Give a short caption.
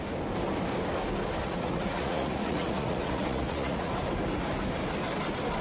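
Durango & Silverton narrow-gauge steam train on the move: a steady, loud rumble and rattle of the running train with a faint regular beat.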